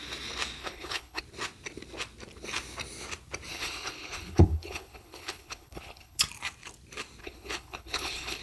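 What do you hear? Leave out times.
A person chewing crunchy raw fruit and vegetables close to the microphone.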